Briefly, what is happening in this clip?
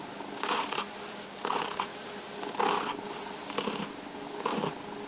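Tabby cat purring steadily while being stroked.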